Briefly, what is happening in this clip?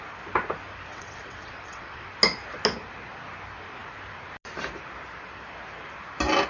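A metal spoon clinking against a small ceramic bowl while mixing tuna with mayonnaise: a handful of light, scattered clinks and taps over quiet room tone.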